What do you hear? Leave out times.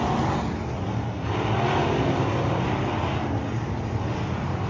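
Dirt-track race car engine running hard under power.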